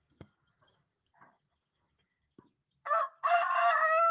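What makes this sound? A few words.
rooster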